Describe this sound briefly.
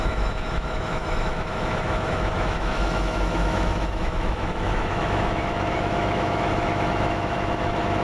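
Heavy tow truck's engine running steadily and loudly, with a steady whine over its low rumble.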